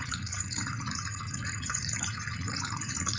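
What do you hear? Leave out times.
Pork and mustard-green curry bubbling at a simmer in a wok.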